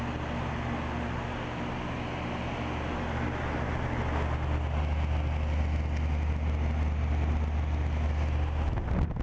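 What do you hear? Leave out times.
Outdoor unit of a 2011 Aire-Flo 13 SEER heat pump running in heat mode just after start-up. The compressor gives a steady low hum, and the condenser fan adds a rushing of air.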